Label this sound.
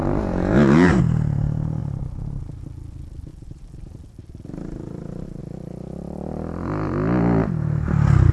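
dirt bike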